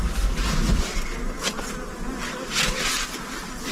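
A flying insect buzzing faintly, with a few soft rustles.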